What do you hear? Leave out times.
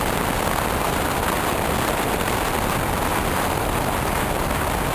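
Steady, loud rush of wind and running noise from a moving electric passenger train, heard at an open carriage window.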